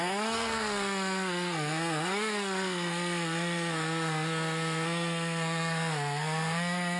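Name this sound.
chainsaw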